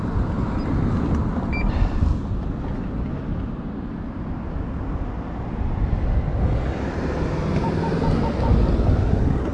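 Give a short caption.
Road traffic heard from a moving bicycle: a steady rumble of tyre and road noise.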